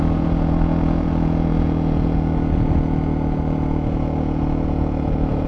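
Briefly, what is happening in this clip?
Motorcycle engine running steadily at cruising speed, heard from the rider's own bike with a low wind rush over the microphone.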